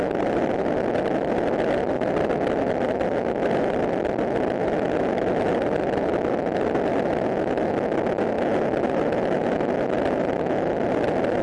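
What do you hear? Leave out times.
Kawasaki ER-6n motorcycle cruising at steady highway speed: its parallel-twin engine's drone mixed with wind and road noise, loud and unchanging.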